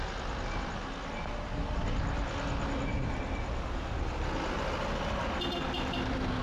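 Road traffic going by, a steady noisy rumble, with two short high tones about six seconds in.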